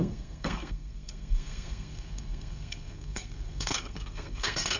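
Chopsticks and porcelain rice bowls and dishes clinking during a meal: scattered sharp clinks, most of them bunched in the second half.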